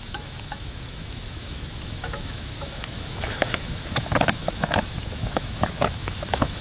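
Wood campfire crackling with sharp, irregular pops over a steady hiss; the pops come thicker from about halfway through.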